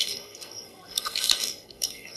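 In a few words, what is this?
cutlery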